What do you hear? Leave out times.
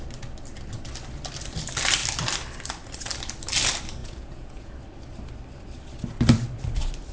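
Foil wrappers of trading-card packs being torn open and crinkled, with cards rustling in the hands, in about five short bursts.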